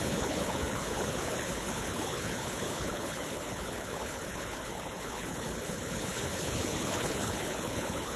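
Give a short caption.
Small ocean waves breaking and washing up a sandy beach.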